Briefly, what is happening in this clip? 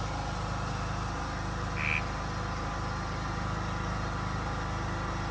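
An engine running steadily with a low hum, growing gradually louder, with two short high chirps over it.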